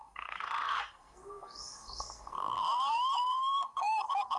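Green pigeon (punai) lure call: loud whistled notes that warble and glide upward. A short burst of hiss comes just after the start, then a quieter gap, and a run of rising whistles about three seconds in.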